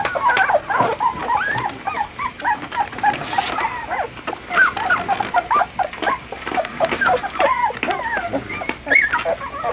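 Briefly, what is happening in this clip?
A litter of 24-day-old puppies whimpering and squeaking, many short wavering cries overlapping one another.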